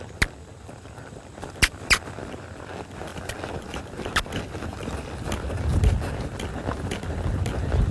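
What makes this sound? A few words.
horse hooves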